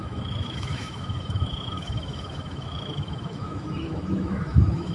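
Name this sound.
insects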